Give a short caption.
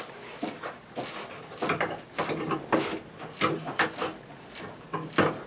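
The clamp screws of a metal electrical outlet box being turned to tighten the box into a wood-panelled wall, giving a run of irregular mechanical clicks and ticks.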